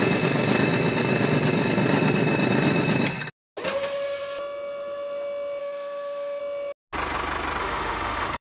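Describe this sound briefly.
Small motor of a model tractor's auger attachment running as the auger bores holes in sand. A steady high whine alternates with louder, rougher stretches, and the sound cuts off abruptly several times.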